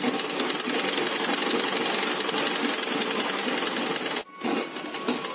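Domestic sewing machine stitching through cotton fabric, running steadily with a rapid, even stitching rhythm. It stops abruptly for a moment about four and a half seconds in, then starts again.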